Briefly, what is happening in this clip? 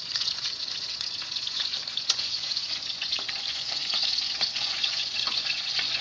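Whole tilapia crackling and sizzling in hot oil in a wok, with many small pops.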